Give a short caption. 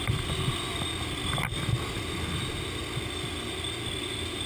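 Steady mechanical hum with a thin high whine, broken by a handful of sharp clicks and knocks.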